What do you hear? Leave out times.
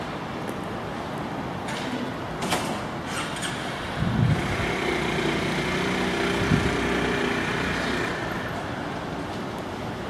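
Passing traffic.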